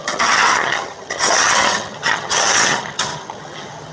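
A tool cutting a channel into a concrete-block wall for electrical wiring, in four short gritty bursts about a second apart.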